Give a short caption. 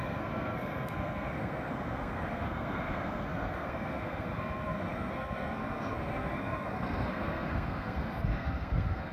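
Steady rush of river water pouring through the gates of a movable dam, a continuous noisy roar.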